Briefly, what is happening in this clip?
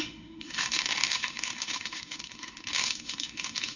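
Hands handling a small plastic Disney Doorables toy car and its figure.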